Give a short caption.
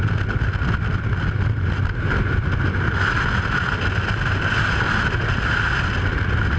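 Freefall wind rushing over a skydiving camera's microphone: a loud, steady noise with a high whistle held in it.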